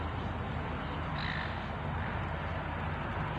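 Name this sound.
bird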